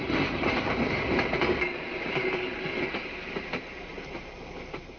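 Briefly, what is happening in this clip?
Freight cars rolling past on jointed track, wheels clicking over the rail joints over a steady high ring.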